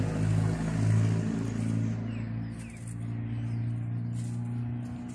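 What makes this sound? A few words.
engine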